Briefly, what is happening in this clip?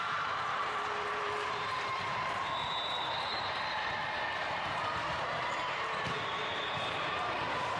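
Steady din of a busy volleyball gym, echoing in the large hall: volleyballs struck and bouncing on the hardwood floor, with scattered sharp hits, short high squeaks and a background of voices.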